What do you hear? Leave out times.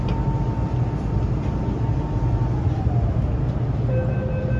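MTR M-Train (Metro-Cammell) standing at a platform: the steady rumble of its equipment.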